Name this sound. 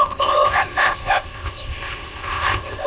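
goose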